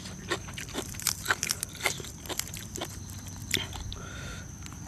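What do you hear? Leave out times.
A person eating close to the microphone: irregular crisp crunching bites and chewing, with sharp crunches coming in quick clusters at times. A faint, steady high-pitched whine runs behind.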